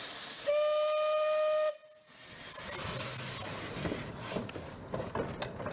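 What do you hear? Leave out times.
Steam locomotive Dolgoch, an 1866 Fletcher Jennings tank engine, hissing steam loudly and steadily.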